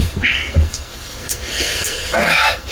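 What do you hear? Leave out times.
A man breathing hard through the mouth: a few short, gasping breaths.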